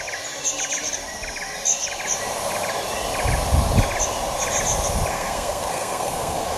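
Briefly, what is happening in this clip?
Bush ambience: insects chirping in short, repeated trills over a steady hiss.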